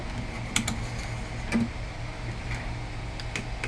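Scattered light clicks and taps of a multimeter and small items being handled on a workbench, the sharpest a little under a second in, over a steady low hum.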